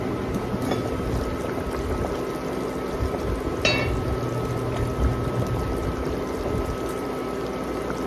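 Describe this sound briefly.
Sour pork broth boiling in an enameled cast-iron Dutch oven, a steady bubbling over the even hum of an induction cooktop.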